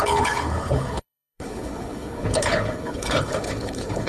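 A lollipop vending machine's mechanism clattering and clicking as it dispenses. After a brief silence about a second in, wrapped lollipops rattle in the outlet as a hand reaches in for them.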